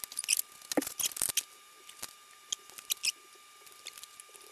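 Thin notched wooden kumiko strips clicking and tapping as their half-lap joints are pressed together by hand. A quick run of small clicks comes in the first second and a half, then scattered single clicks.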